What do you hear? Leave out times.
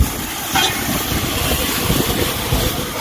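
A large pot of curry stew boiling hard.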